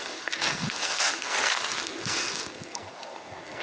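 Footsteps in dry leaf litter, several steps during the first two and a half seconds, then quieter.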